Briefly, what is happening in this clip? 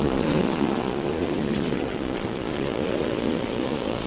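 Ocean surf breaking and washing in foamy sheets, with wind rumbling on the microphone. The noise swells and eases as the waves come and go.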